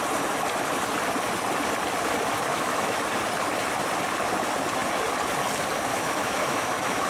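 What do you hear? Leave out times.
Shallow stream running over rocks: a steady rush of water, with a few faint clicks now and then.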